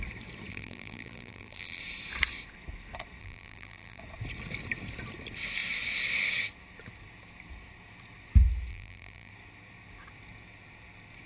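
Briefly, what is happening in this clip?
Underwater breathing of a diver on breathing gear.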